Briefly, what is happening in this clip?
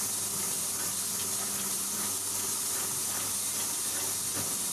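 Automatic aerosol actuator and valve assembly machine running steadily: a constant high hiss over the low, even hum of its vibratory bowl feeders, with faint occasional ticks of parts.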